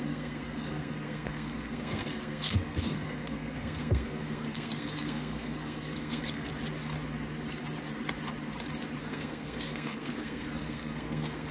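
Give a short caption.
1990s basketball trading cards, some in plastic sleeves, being flipped through by hand: a soft run of light ticks and rustles as the cards slide over one another.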